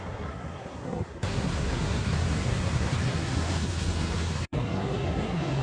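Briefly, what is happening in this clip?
Large harvest machines running in a field, the combines and tractor engines giving a steady low drone over a rush of noise.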